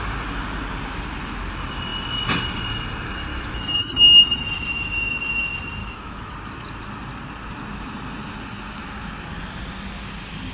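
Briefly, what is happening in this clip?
City street traffic: a steady rumble and hiss of passing vehicles.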